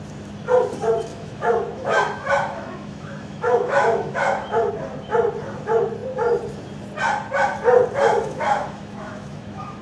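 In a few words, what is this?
dog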